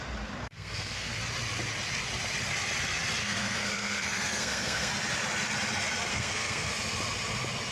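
City bus passing close by on a wet road: its engine and tyre hiss build to a peak about four seconds in, then ease off as it pulls away.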